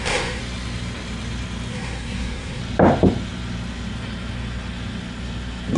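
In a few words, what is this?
kitchen tap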